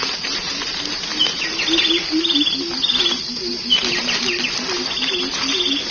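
Birds calling in short, high trilled phrases that repeat every half second or so. Under them run a steady high insect buzz and a quick, low two-pitch pulsing call at about four a second.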